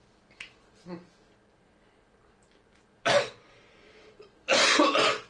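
A man coughing: one sharp cough about three seconds in, then a double cough near the end, preceded by a faint click and a small throat sound.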